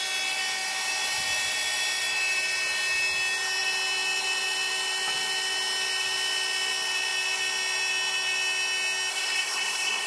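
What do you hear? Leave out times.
Kingmac CNC milling machine's spindle cutting a lock cut-out into an aluminium door profile: a steady high whine made of many tones over a hiss of cutting.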